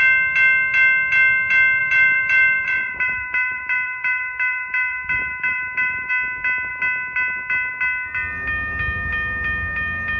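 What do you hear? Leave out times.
A series of different railroad crossing bells, one after another.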